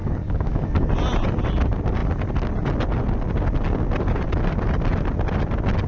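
Heavy wind buffeting on the microphone of a small motorboat moving at speed, over the low, steady noise of the boat running across the water.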